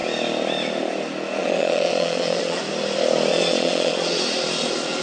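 A small engine running steadily, swelling louder twice.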